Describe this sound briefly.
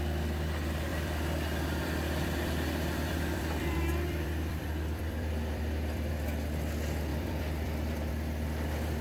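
Diesel engine of a Ditch Witch horizontal directional drilling rig running steadily, its note shifting slightly a couple of times.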